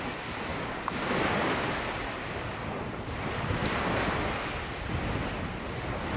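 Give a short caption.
Ocean surf breaking on the shore.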